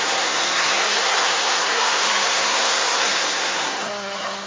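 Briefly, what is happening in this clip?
Ford Motorsport 460 cubic-inch big-block V8 running on an engine dyno.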